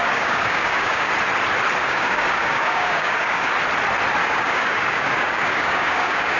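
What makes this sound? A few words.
applause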